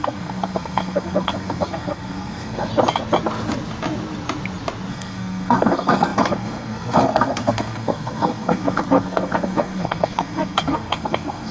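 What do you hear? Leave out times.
A knife blade cutting and scraping at a hole in a tube mockup.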